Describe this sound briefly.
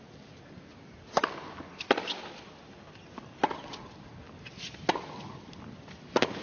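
Tennis ball hit back and forth with racquets in a baseline rally.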